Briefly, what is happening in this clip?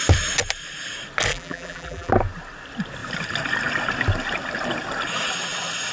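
Scuba regulator breathing underwater.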